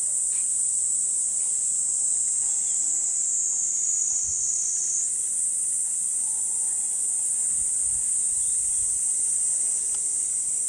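A dense, steady, high-pitched insect chorus shrilling without a break. It dips slightly in pitch between about three and a half and five seconds in, then snaps back up.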